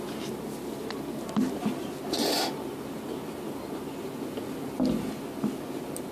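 Small metal bowl knocked and pushed around on a concrete floor by a playing kitten: a handful of sharp clanks and scrapes, the loudest about two seconds in and another about four and a half seconds in.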